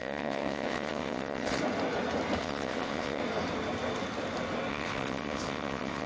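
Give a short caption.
Lionel O-gauge model trains running on FasTrack: a steady rumble and clatter of wheels on the rails.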